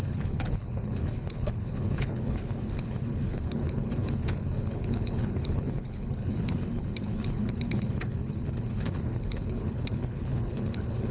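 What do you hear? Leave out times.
Car driving on a gravel road: a steady low rumble of tyres and engine, with scattered clicks of loose stones pinging off the car.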